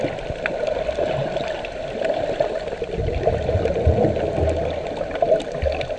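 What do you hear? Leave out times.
Muffled underwater water noise picked up by a GoPro held just below the surface: water sloshing and gurgling, with irregular low bumps.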